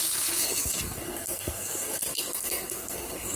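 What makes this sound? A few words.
cow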